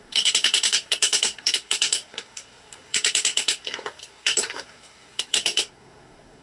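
Mallet tapping a hard-maple sawhorse's wedged rail-to-leg mortise-and-tenon joint together: six quick runs of light taps with short pauses between them.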